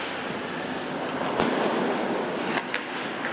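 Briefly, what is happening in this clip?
Ice hockey skates scraping across the ice, with hockey sticks clacking against each other and the puck in a scramble in front of the net: a few sharp clacks over a steady scraping hiss.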